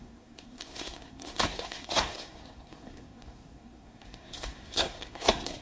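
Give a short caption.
Shiny foil trading-card pack wrappers of 2019 Panini Elite Extra Edition being handled and torn open. The crinkling and tearing comes in three bouts.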